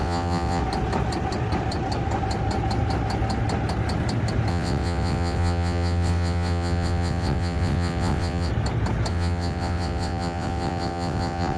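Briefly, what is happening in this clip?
Detroit Diesel Series 60 14.0 L inline-six idling with a steady, rapid train of even pulses. It is running poorly on bad fuel injectors that leak and stick open.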